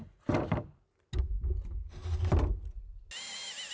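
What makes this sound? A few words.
power drill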